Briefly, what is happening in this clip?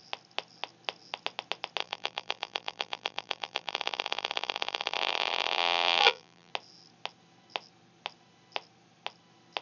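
Electromagnetic field of a transformer-built EM pump, picked up by an inductive telephone pickup and played through a mini amplified speaker.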